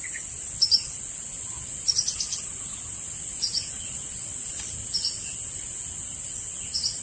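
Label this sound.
insects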